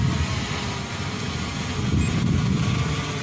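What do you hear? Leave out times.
SJRC F11S Pro 4K quadcopter's propellers humming steadily as the drone descends to land, with a few low rumbles now and then.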